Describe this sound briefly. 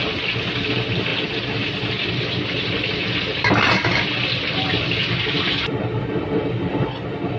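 Hot cooking oil sizzling in a wok as fried tofu cubes are lifted out, over a steady low hum.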